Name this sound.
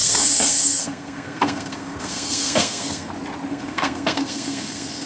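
steam locomotive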